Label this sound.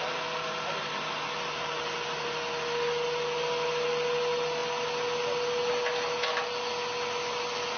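engine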